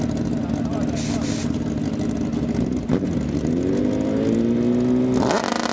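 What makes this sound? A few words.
motorcycle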